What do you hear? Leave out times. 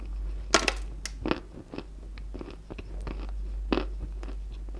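A lump of White Turkestan chalk bitten into and chewed close to the microphone: many sharp, dry crunches in quick succession.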